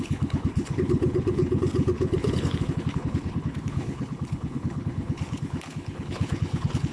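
Small inboard engine of an outrigger fishing boat running steadily at low speed, a rapid, even putter of thumps.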